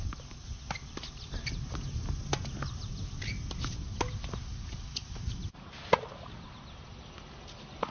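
Tennis ball being struck by rackets and bouncing on a hard court during a rally: a string of sharp pops, under a low rumble that stops suddenly about five and a half seconds in.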